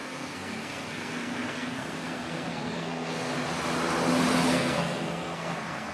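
A car passing by, its engine and tyre noise swelling to a peak about four and a half seconds in and then fading away.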